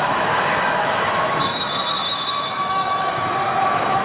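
Basketball bouncing on a hardwood gym court during play, heard amid the steady background noise of a large gym.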